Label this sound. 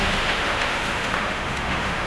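vehicle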